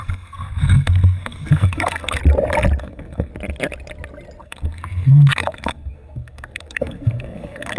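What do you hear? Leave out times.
Water sloshing and gurgling around an action camera held just under the sea surface, with irregular low thumps and knocks as it is moved about in the water.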